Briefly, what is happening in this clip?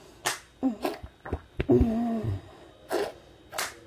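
A person gulping water from a small 8 fl. oz. plastic water bottle, heard as a string of sharp clicks with a few short throaty vocal sounds between them.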